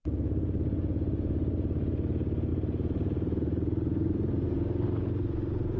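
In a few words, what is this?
motorcycle engine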